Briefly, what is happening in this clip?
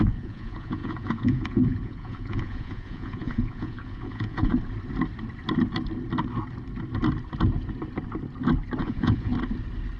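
Water splashing against a sailing dinghy's hull, with frequent irregular knocks and clatters from the boat.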